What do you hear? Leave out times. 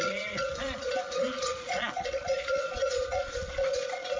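Metal bells on a herd of camels clanking and ringing continuously as the animals jostle at a water trough, with short low calls from the camels.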